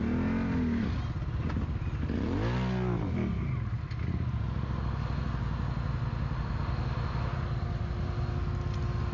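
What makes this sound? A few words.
ATV engine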